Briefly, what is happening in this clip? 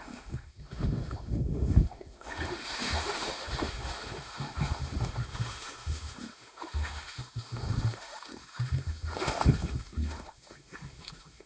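Emus wallowing in a shallow muddy puddle, the water sloshing and splashing in irregular bursts as they shift and dunk.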